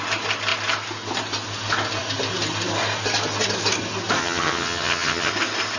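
Automatic wire terminal-crimping and housing-inserting machine running: a steady low hum under a rapid, irregular clicking and clatter of the mechanism and parts.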